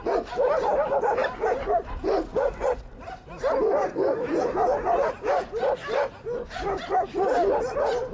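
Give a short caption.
A pack of dogs barking and yapping over one another, the calls coming thick and fast without a break.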